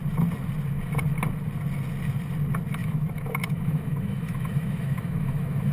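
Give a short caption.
Airflow rushing over a camera mounted on a hang glider in flight: a steady low wind buffeting on the microphone.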